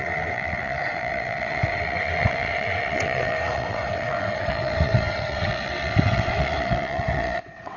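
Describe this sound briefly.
Homemade RC airboat's electric motor and air propeller running with a steady faint whine as it crosses the water, with gusts of wind on the microphone.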